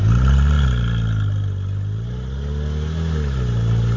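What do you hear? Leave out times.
Porsche 911 GT3 flat-six revved in a series of short throttle blips, each rising sharply and dropping back to idle. The blips come in three clusters.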